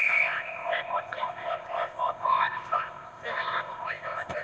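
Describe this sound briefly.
Shouts and calls from footballers on an Australian rules football field, short raised voices coming one after another with brief quieter gaps.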